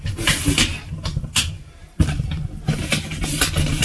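Handling noise: irregular rustles and light knocks over a low rumble, with one sharp knock about two seconds in, as the camera is moved about around a plastic cooler.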